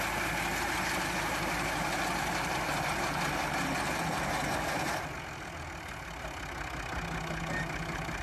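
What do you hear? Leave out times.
Tractor engine running loudly while its front-mounted reaper cuts standing wheat.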